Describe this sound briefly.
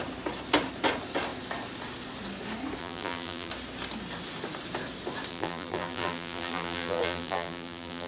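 Scrambled eggs and onion sizzling in a frying pan, stirred and scraped by a spatula, with frequent light clicks and scrapes of the spatula against the pan over the steady frying hiss.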